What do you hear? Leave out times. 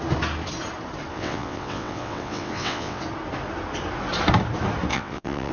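Steady workshop machine hum and hiss.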